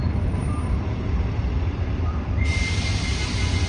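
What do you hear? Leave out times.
Steady low rumble of a passenger train approaching in the distance.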